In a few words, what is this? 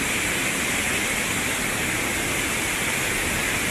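waterfall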